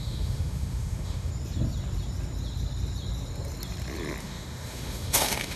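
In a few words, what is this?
cat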